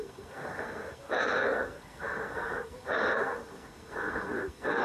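A person breathing hard, out of breath from a steep uphill walk in snow: softer breaths alternate with louder ones, about one breath cycle every two seconds.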